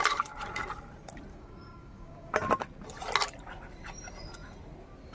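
Cut brinjal pieces being washed by hand in water in a clay bowl: short bursts of splashing and dripping as the hand swishes and lifts the pieces, with a sharp clack near the end as a wet piece is set down on a steel plate.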